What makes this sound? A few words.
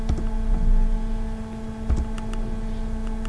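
electrical hum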